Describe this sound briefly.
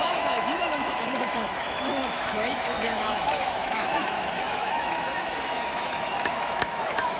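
Large stadium concert crowd cheering and talking over one another, with scattered hand claps.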